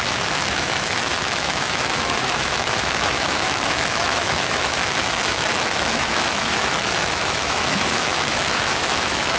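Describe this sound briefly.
Pouring rain falling steadily: an even, unbroken hiss.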